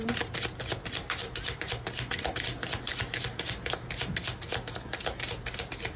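A deck of oracle cards being shuffled by hand: a quick, even run of light card slaps, about seven a second.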